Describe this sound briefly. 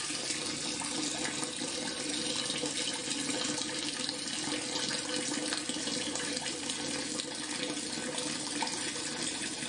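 A few sharp metal clinks from wrenches on a brass fitting.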